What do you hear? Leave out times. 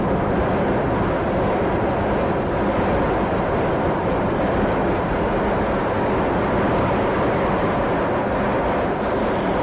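A fireworks barrage fires so rapidly that the bangs merge into one continuous, overloaded roar.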